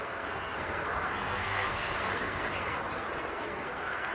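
Outdoor background: a steady low rumble that swells slightly in the middle, with a few faint chirping bird calls.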